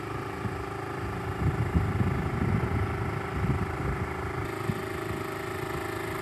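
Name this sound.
wind noise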